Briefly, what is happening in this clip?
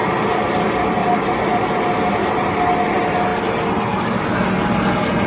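100L vacuum homogenizer mixer running with its mixing motor on, a steady mechanical hum.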